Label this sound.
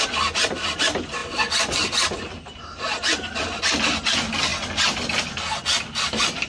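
hand tool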